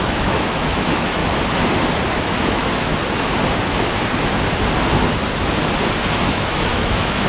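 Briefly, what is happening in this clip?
Waterfall pouring down a rock face onto boulders at its foot, a steady rush of falling and splashing water.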